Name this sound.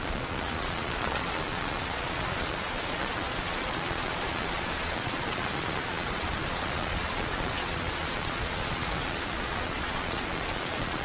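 rain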